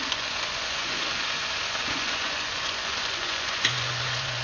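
Soft, steady sizzle of a pot of rice noodles cooking on the stove, with a few faint ticks as seasoning granules are sprinkled in. A low hum comes in near the end.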